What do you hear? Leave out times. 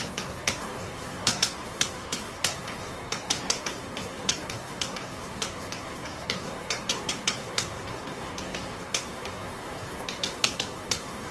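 Chalk writing on a chalkboard: many quick, irregular taps and clicks as the chalk strikes and scratches the slate, over a faint steady low hum.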